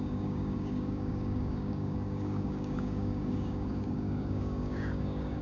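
A steady low mechanical hum, several unchanging low tones over a faint even hiss.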